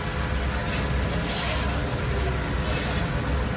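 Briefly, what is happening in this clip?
Rakes scraping over fresh asphalt a few times, over a steady low rumble.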